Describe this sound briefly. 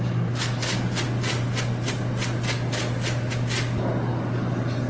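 Dried parsley being shaken out of a spice jar through a plastic shaker lid.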